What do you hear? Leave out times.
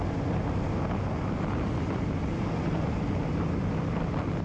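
Boat motor running steadily at wide-open throttle while the hull planes across open water, with heavy wind noise on the microphone.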